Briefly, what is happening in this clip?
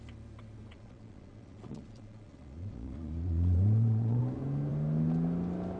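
BMW E90 328i's 3.0-litre inline-six, with gutted primary catalytic converters and an Ikon exhaust, heard from inside the cabin: idling with a light regular ticking.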